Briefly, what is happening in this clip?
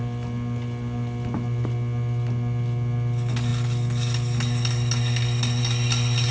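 Salvaged 2.65 HP treadmill DC motor on an AC-to-DC speed controller, driving an antique sandstone grinding wheel by a flat belt.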